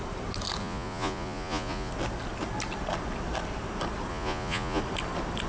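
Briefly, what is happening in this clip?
A person chewing and crunching crisp food: sharp crunches at irregular intervals.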